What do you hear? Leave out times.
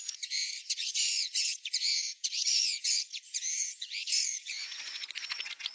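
Swiftlet lure call: a dense mass of swiftlet chirps and twitters, mixed from roost recordings, of the kind played to draw swiftlets into a nesting house.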